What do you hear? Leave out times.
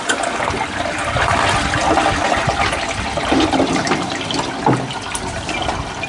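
Water rushing and splashing through a Neffco bowl gold centrifuge during a test run.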